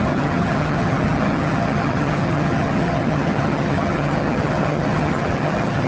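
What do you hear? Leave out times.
Distant ocean surf breaking beyond a reef flat: a steady, low wash of noise with no single wave standing out.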